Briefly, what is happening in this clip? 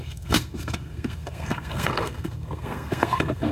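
Scattered clicks, taps and rattles of plastic and metal parts being handled inside an opened car door, over a steady low hum.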